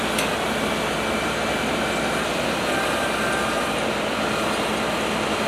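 Steady outdoor hum of idling vehicle engines, at an even level without rising or falling.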